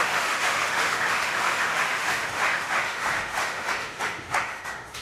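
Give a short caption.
Audience applause that breaks out suddenly.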